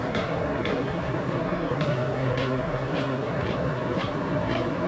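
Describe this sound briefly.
Irregular light clicks and taps as small electric-fan parts are handled and fitted together during reassembly, over a steady faint hum.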